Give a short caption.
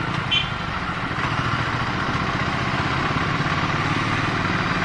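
Ducati Scrambler Sixty2's air-cooled V-twin running under way, with road and wind noise. The sound jumps abruptly a few times.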